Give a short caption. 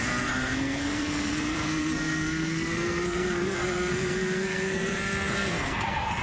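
Rotax Junior Max Evo 125cc two-stroke kart engine at racing speed. Its pitch climbs steadily along each straight and falls sharply several times as the driver lifts and brakes for corners.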